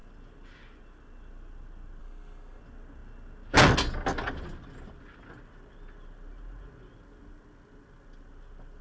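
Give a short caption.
Steady road noise from a car travelling on a motorway right beside an articulated lorry, broken by several sharp bangs.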